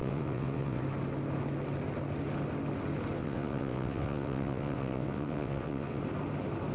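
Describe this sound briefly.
A North American P-51D Mustang's V12 Merlin engine running steadily at low taxi power.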